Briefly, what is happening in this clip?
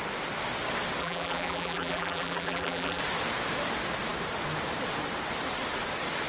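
Sea waves washing steadily against a rocky shore, heard as an even, continuous rush of surf.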